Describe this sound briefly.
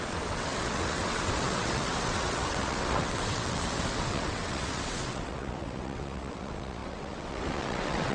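Ocean surf washing in along the shoreline, a steady rush that swells and eases as waves come in, with wind buffeting the microphone.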